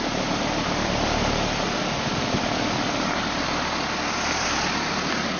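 New Payne central air-conditioner condensing unit running: the top-mounted condenser fan's steady rush of air over a low hum from the unit.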